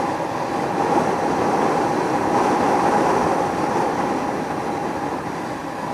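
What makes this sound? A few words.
motorcycle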